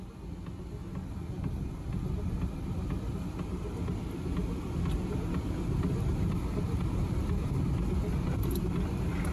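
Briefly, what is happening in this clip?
A car driving.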